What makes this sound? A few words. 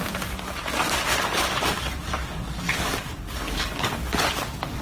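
fabric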